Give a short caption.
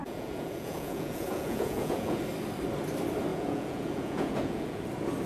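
Diesel railcar running along the track, heard from on board, with wheels clicking over the rail joints in clusters.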